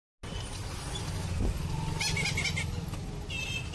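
Steady road rumble from inside a moving e-rickshaw, broken by a brief total dropout just after the start. A few short high-pitched sounds come about two seconds in and again near the end.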